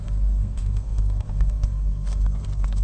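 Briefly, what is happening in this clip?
Hands rubbing and brushing over the paper pages of a notebook close to the microphone, a scratchy hiss of quick strokes.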